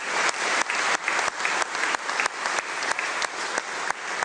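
Crowd applauding, with a few close, sharp claps standing out at about three a second over the general clapping; the applause thins out toward the end.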